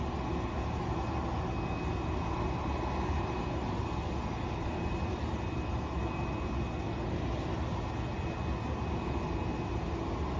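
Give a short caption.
Parked airliner running on the ground.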